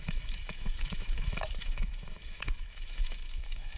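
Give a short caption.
Mountain bike descending a snowy, icy trail: constant rattle and tyre noise with sharp knocks over bumps.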